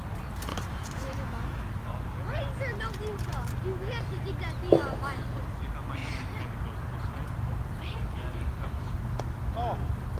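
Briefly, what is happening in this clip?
Distant children's voices calling across a ball field.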